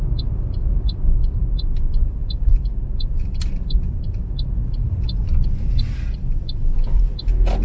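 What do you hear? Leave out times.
Car driving on the road: steady low engine and tyre rumble.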